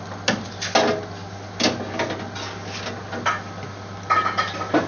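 Metal clatter of a wire deep-fryer basket, a series of sharp knocks and rattles with a few close together near the end, over a steady low hum.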